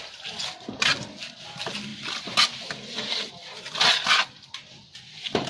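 Steel plastering trowel throwing and scraping wet cement mortar onto concrete, a short scrape or slap about every one and a half seconds.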